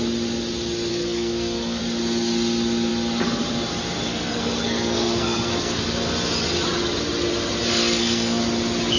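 Hydraulic power unit of a horizontal scrap metal baler running: electric motors and hydraulic pumps give a steady mechanical drone with two pitched hum tones that drop out and come back every second or two.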